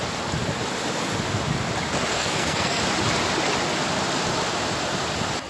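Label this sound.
wind and surf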